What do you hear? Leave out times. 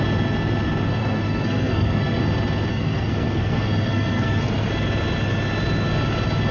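Helicopter turbine and rotors running steadily, heard from inside the cabin: a constant low drone with several steady high whining tones over it.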